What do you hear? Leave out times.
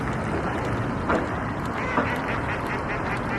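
Ducks quacking in runs of short, rapidly repeated calls, over steady outdoor background noise.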